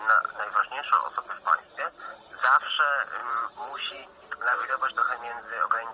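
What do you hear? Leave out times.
Continuous speech with a thin, narrow sound, as if heard over a radio or phone line.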